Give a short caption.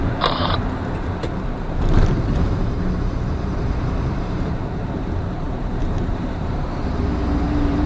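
Steady engine hum and road noise from inside a truck's cab while driving.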